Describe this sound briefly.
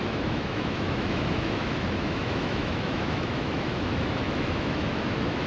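Waterfall: a steady, even rush of falling water.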